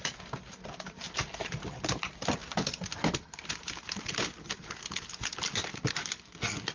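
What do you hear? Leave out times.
A cat climbing among a plastic storage bin, a plastic bag and rolls of wrapping paper: irregular rustling and crinkling with light knocks and clatters.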